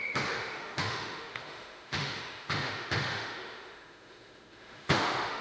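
Volleyball bounced on the sports-hall floor before a serve: four thuds about a second apart with lighter taps between, each ringing out in the hall, then a louder hit about five seconds in. A referee's whistle cuts off at the very start.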